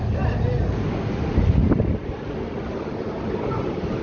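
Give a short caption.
Busy airport terminal hall ambience: background voices over a steady low rumble.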